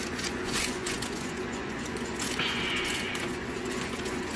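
Plastic mailer bag rustling and crinkling as it is handled, with a few sharp crackles, one about a second in and another near the end.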